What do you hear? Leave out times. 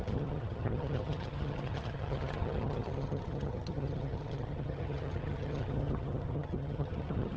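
Steady wind noise buffeting the microphone, a heavy, even rush strongest in the low end, unbroken throughout.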